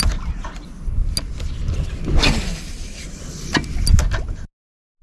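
Handling noise: a few scattered sharp clicks and knocks over a faint hiss, then the sound drops out completely for about half a second near the end.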